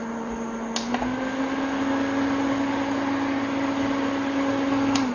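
Thunlit portable air-cooler fan running with a steady motor hum and a light rush of air. A click about a second in, after which the hum rises a little in pitch. Near the end the hum drops and stops as the fan is switched off.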